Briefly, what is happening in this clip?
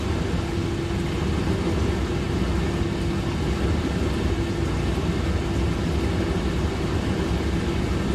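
Dishwasher running: a steady low rush of water with a constant motor hum.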